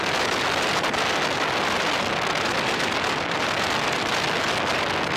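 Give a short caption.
BMW motorcycle riding up a gravel mountain track: a steady rush of wind on the camera microphone over the running engine.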